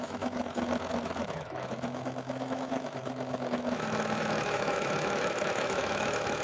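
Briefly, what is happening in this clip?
Handheld electric jackhammer chipping into concrete, a continuous rapid hammering.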